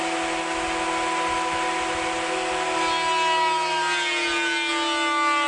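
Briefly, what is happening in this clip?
An electric motor running with a steady whine.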